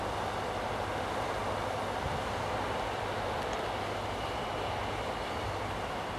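A 2TE10M diesel locomotive standing and running, its 10D100 two-stroke diesel engine giving a steady low drone.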